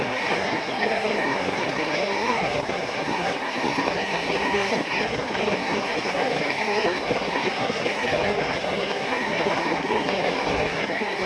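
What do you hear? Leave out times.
Express passenger train running at speed, heard from an open coach doorway: a steady rumble and rush of wheels on rails mixed with wind noise.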